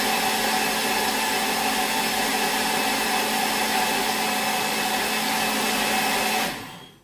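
Compact countertop blender running at one steady speed, blending a green drink until smooth. It shuts off about six and a half seconds in and winds down.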